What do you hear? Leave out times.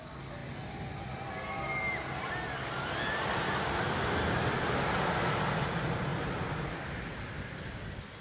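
Wooden roller coaster train rumbling along its timber track, rising and falling in several swells, with gusty wind buffeting the microphone.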